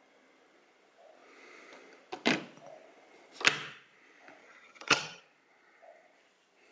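Glass lid of a slow cooker being set on the pot, knocking against the rim three times with a short ring after each knock.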